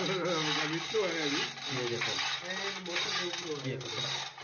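Hand-hauled chain pulley block (chain hoist) lifting pump pipe out of a borewell, its ratchet clicking rapidly and continuously, with a wavering pitched squeal over the clicking. The clicking drops out briefly near the end.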